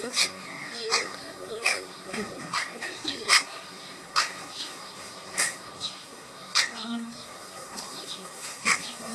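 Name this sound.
birds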